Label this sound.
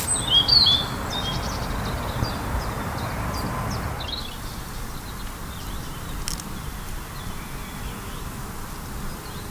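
footsteps, birds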